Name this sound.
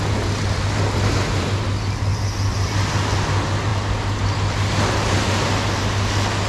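surf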